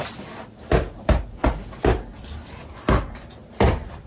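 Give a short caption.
A series of about seven sharp thumps.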